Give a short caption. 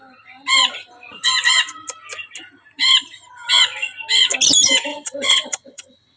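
Pet lorikeet squawking and chattering in runs of short, rapid, repeated calls broken by brief pauses, with a few sharp clicks.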